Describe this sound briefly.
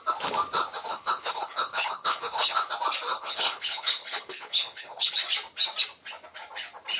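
Chukar partridges calling.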